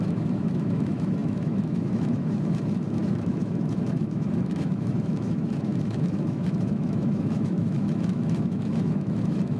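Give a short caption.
Boeing 737-700's CFM56 jet engines at takeoff thrust, heard from inside the cabin: a loud, steady drone through the takeoff roll and the climb after liftoff.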